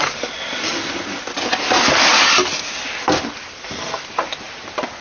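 Cardboard box being handled and opened: a sharp knock at the start, the lid flaps scraping and rustling open about two seconds in, and another sharp knock just after three seconds, with small taps in between.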